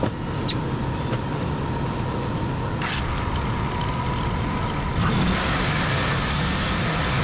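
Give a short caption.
Backhoe loader's diesel engine running steadily.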